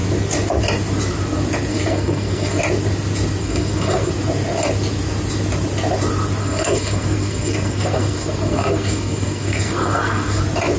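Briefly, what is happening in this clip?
Scott notched-wheel electric pendulum clock ticking faintly, the pawls on the pendulum rod clicking against the notched wheel and the motion-work ratchet.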